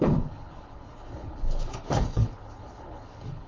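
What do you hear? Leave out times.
Wire cutters snipping thin beading wire and being handled on a tabletop: small clicks and knocks.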